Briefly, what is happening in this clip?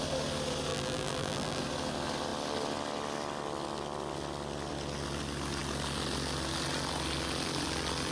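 Dornier Do 27's propeller piston engine at takeoff power on a grass takeoff run.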